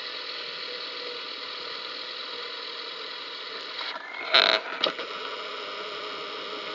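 Steady mechanical hum, like a motor running, with a short loud clatter about four and a half seconds in and a smaller one just after.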